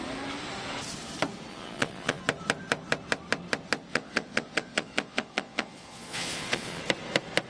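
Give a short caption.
Kitchen knife slicing a peeled banana on a plastic cutting board.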